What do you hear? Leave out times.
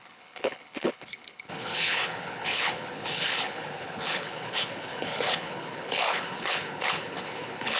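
Hands rubbing and sweeping flour across a tray to coat fish fillets for frying.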